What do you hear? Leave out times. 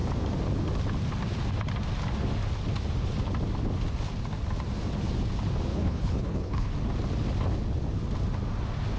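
A combine harvester running steadily, a low mechanical hum under a loud rushing of wind on the microphone.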